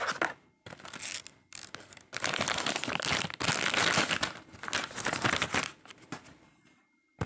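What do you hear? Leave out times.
Cardboard packaging being handled.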